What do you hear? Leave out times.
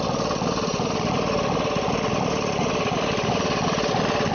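Two Maytag two-stroke washing machine engines running together, a loud, steady, rapid popping exhaust beat.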